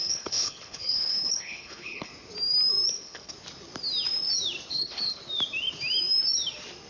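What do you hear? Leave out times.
Birds calling all around.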